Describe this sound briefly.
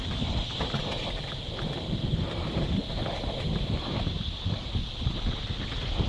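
Mountain bike rolling fast down a bumpy dirt singletrack: tyres rumbling on the dirt, the bike rattling and knocking over bumps, and wind buffeting the microphone, over a steady high buzz.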